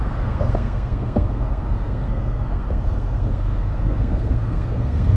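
Low outdoor rumble of wind and road traffic, with a few faint small ticks early on. About five seconds in, a vehicle's steady engine hum grows louder.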